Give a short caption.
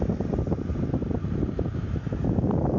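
Wind buffeting the microphone.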